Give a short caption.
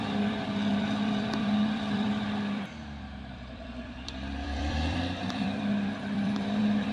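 Caterpillar D6R XL bulldozer's diesel engine working under load.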